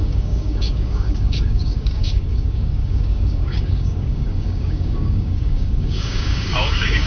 inside interregio train, next stop unna, afternoon, fahrgeräusche, stimmen der reisenden, bahnhofsansage des zugbegleiters
soundmap nrw:
social ambiences, topographic field recordings
12 August 2008, ~13:00